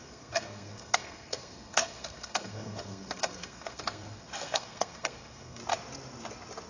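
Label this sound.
plastic tray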